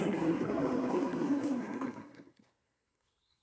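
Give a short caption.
3D-printed tracked tank rolling away downhill without power, its electric brake disengaged.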